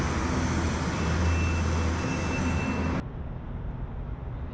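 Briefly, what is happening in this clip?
Suzuki V-Strom 800DE's parallel-twin engine running under way over a rush of road noise.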